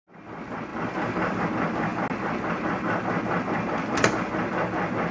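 Vertical milling machine running, drilling a hole through a bronze block with a drill fed down on the quill: a steady mechanical clatter that comes in just after the start, with a sharp click about four seconds in.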